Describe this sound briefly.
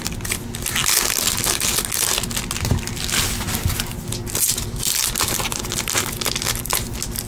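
Foil wrappers of Bowman baseball card packs crinkling and tearing as they are opened by hand, in irregular rustles with several louder crackles.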